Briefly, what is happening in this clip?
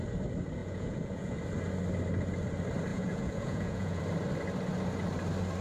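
Kubota DC-70 Plus rice combine harvesters running while harvesting, a steady, loud engine-and-machinery drone with a low hum.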